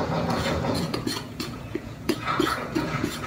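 A utensil stirring pancake batter in a bowl: faint, irregular light clicks of the utensil against the bowl, several a second, with soft wet mixing between them.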